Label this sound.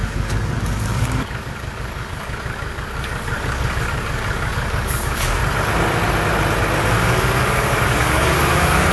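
diesel engine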